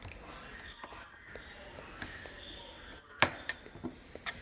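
A few sharp metallic clicks and ticks from spring-clamp pliers and the wire spring clamp on an LG front-load washer's door boot as the clamp is worked into place, the loudest click about three and a half seconds in.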